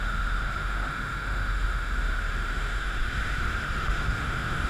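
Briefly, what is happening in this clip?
Wind buffeting the microphone of a cyclist's camera as the bike rides through slow city traffic, with a steady thin whine underneath.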